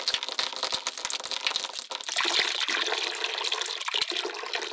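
A thin stream of water pouring into a shallow tank of water, splashing steadily; the splash gets a little fuller and lower about two seconds in.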